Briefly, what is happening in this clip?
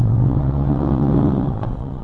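Scania 142M's intercooled V8 diesel engine running under the cab as the truck is driven slowly, heard from inside the cab.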